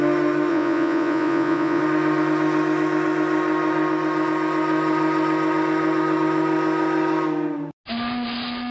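RMS Teutonic's ship's whistle blowing one long, steady blast of several pitches sounding together, cutting off about eight seconds in. Right after, a second, lower-pitched ship's whistle begins.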